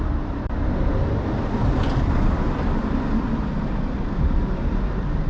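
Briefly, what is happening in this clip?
City street traffic.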